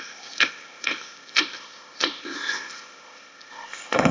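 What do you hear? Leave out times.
Kitchen knife cutting cucumber on a wooden chopping board.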